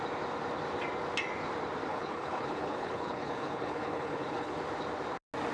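Rescue boat's engines running steadily, heard from on deck, with a light clink about a second in. The sound cuts out for a moment near the end at an edit.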